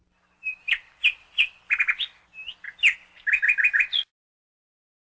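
A songbird singing close by: a string of sharp chirps, then a quick run of about five repeated notes near the end, after which it stops abruptly.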